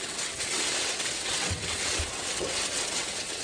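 Thin plastic bag crinkling and rustling as it is handled, in irregular crackles.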